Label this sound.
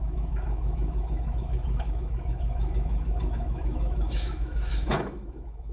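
vehicle engine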